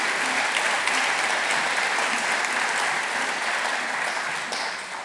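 Audience applauding steadily, the clapping fading away near the end.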